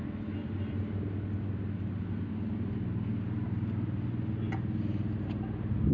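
Steady low hum of a running motor, with a brief louder sound near the end.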